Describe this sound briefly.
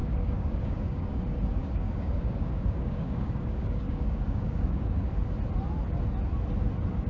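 Steady cabin noise inside an Airbus A319 airliner on short final approach: a low, even rush of airflow and engines, with a faint steady hum.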